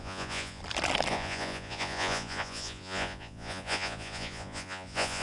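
Thin clear plastic cover crinkling and rustling in irregular crackles as hands peel it off a branch's air-layer ball of coconut fibre and roots.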